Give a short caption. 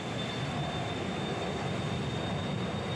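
Aircraft engine noise: a steady, loud rush with a high whine that slowly rises in pitch.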